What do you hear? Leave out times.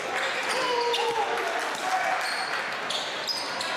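Live basketball game sound in a gymnasium: a ball bouncing on the hardwood court, short high squeaks from sneakers, and voices of players and spectators ringing in the big hall.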